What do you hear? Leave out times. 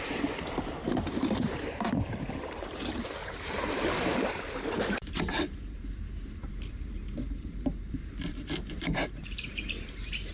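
Wind on the microphone and handling noise while a fish is filleted on a cutting board.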